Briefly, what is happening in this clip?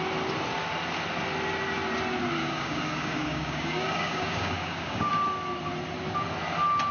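Bobcat T76 compact track loader's diesel engine running under load as it digs and carries dirt, its pitch rising and falling, with occasional clanks.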